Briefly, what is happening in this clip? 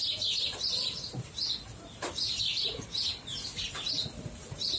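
Small birds chirping faintly, a steady run of short, quick chirps.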